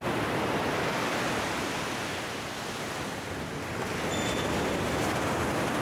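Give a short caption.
Small sea waves breaking and washing up on a sandy beach.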